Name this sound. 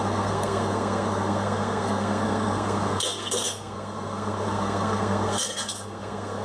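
ladle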